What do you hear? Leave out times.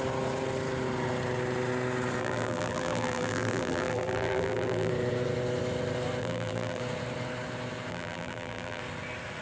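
A pack of racing snowmobiles' two-stroke engines running hard, several engine tones overlapping and shifting in pitch.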